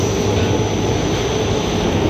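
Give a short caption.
Steady running noise of sawdust-handling machinery (belt conveyor and its electric motors), with a constant high whine, a lower hum and three short sharp knocks.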